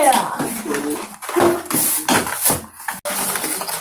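Scattered clicks and crinkles of plastic and cardboard toy packaging being handled and opened, with brief, quiet children's voices in between.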